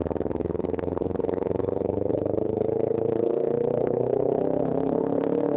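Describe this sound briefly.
Motorcycle engine pulling hard through a run of bends.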